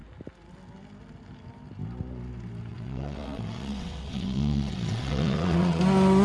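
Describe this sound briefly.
Ford Fiesta rally car engine revving hard at stage speed, its pitch climbing and dropping again and again through gear changes and lifts.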